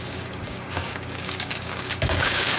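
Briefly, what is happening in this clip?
Large sheets of dotted pattern-drafting paper rustling and crinkling as they are lifted and swept across a cutting table.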